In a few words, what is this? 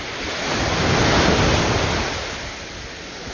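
ocean waves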